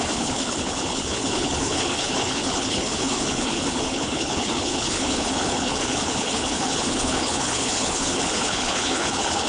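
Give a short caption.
Steam train running on the line: a steady, continuous rush of noise with no clear beat.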